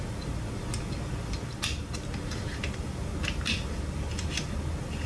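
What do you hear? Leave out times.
A few small, sharp clicks and taps of a tool and fingers on the plastic gears and frame of a toy drumming bunny's mechanism as a glued gear is pushed into position.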